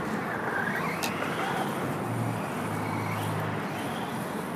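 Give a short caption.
Traxxas Slash 4x4 RC truck with a Castle Creations Mamba Max Pro 2400kv brushless motor driving laps. Its electric motor and drivetrain whine and the tyres churn over grass, with a few brief rising whines as it accelerates.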